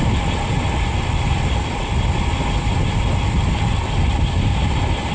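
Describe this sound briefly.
Elite ENT wheel's rear freehub buzzing as a steady fast ratchet while the road bike freewheels downhill at about 45 km/h, mixed with heavy wind and tyre noise on rough asphalt.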